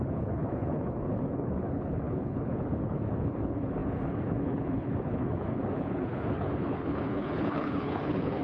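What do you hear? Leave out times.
F-35 fighter jet's F135 turbofan on takeoff.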